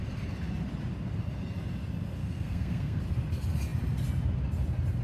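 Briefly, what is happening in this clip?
CSX double-stack intermodal freight cars rolling past close by: a steady low rumble of steel wheels on rail.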